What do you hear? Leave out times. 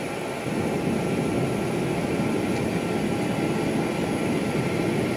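Jet airliner's engines running during a ground engine run-up.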